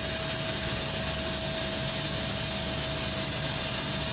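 CNC milling machine running: a steady hum and whir with a constant mid-pitched tone and no change in level.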